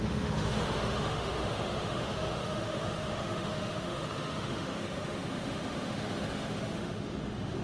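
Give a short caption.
Atlas Copco QAS90 generator's diesel engine starting.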